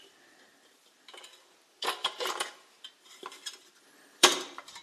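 Stainless steel mixing bowl and wire whisk clattering while being handled: several short metallic knocks, with the loudest clank near the end as the bowl is set onto the stand mixer.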